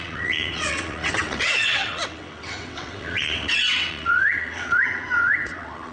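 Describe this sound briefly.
Indian ringneck parakeets calling: short, sharply rising squawks and chirps, many in quick succession.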